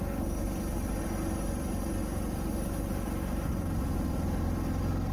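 Portable air compressor running steadily, charging the locomotive's brake pipe with air.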